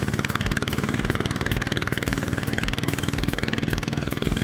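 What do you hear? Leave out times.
Kubota ZT155 two-wheel tractor's single-cylinder diesel engine running steadily while hauling a trailer loaded with rice sacks, with an even, rapid firing rhythm.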